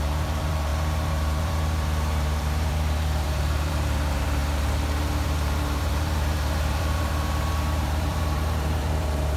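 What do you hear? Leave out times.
Ford 3610's three-cylinder diesel engine running steadily under load, powering a wheat thresher through its PTO, with the thresher's drum and pulleys turning.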